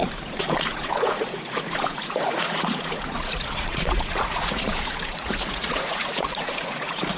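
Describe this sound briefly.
Plastic fishing kayak's hull scraping and knocking over a shallow rocky creek bed.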